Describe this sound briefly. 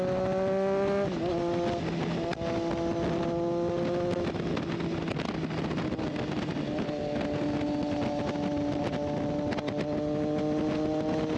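Motorcycle engine pulling under way.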